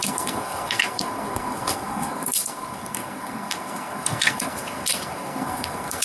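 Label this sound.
twigs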